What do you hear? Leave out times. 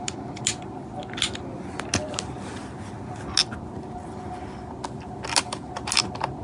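Sharp, irregular metallic clicks from an Umarex Colt Peacemaker BB revolver being worked by hand: the cylinder clicking round and cartridge shells being handled.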